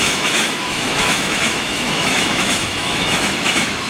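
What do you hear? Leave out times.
JR Freight EF66 electric locomotive hauling a long container freight train past, the wagons' wheels clattering over rail joints.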